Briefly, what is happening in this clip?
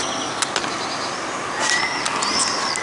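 Songbirds chirping.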